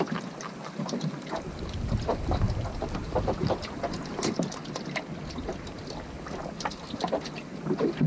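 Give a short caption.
Wind buffeting the microphone in gusts, a low rumble that comes and goes, over scattered sharp clicks and knocks as fish and a multi-hook sabiki rig are handled in a wooden boat.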